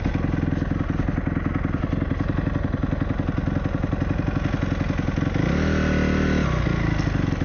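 KTM EXC enduro motorcycle engine running at low revs with a rapid, lumpy firing beat while the bike rolls slowly, with one short rev rising in pitch about six seconds in.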